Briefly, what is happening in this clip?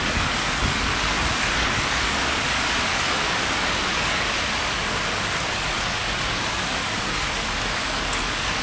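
A steady, even hiss like rain, with an uneven low rumble beneath it.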